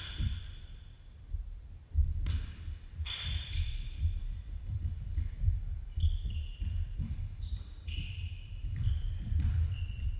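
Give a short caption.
Basketball being dribbled on a hardwood gym floor in repeated low thumps, with sneakers squeaking in short high chirps.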